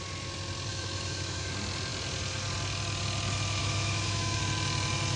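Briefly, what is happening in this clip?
Kia Sportage engine idling steadily, loud from the open engine bay.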